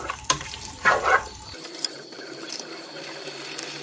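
Cream poured from its container into a pot of shredded chicken and poblano mixture, in two short pours in the first second and a half. After that only a faint steady hum.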